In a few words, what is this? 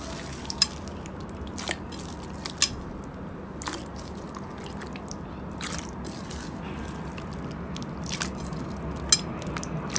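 slime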